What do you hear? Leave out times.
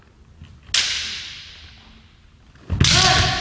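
Bamboo kendo shinai striking.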